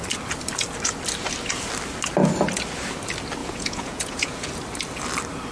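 People chewing food close to the microphone, with many small crisp clicks of biting and chewing. A short hum or grunt of a voice comes about two seconds in.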